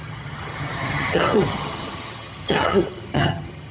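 A person coughing: a drawn breath, then a few short coughs in two bouts, one about one and a half seconds in and another near the end.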